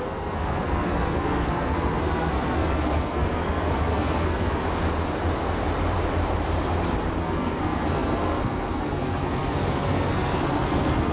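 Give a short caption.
Diesel locomotives of an approaching freight train, heard as a steady low rumble mixed with outdoor city noise.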